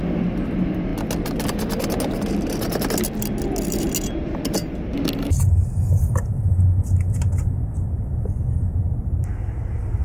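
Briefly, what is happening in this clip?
Plastic lower dashboard trim and clips of a 2020 Lincoln Navigator clicking and scraping as the panels are worked loose by hand: many sharp clicks over a steady low hum.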